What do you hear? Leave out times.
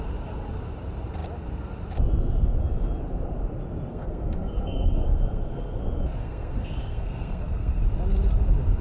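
Outdoor field-recording ambience.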